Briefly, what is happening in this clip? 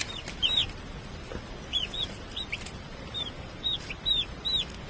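Three-day-old chicks peeping softly in short, high chirps, many of them scattered through, with a few brief low clucks from the broody hen.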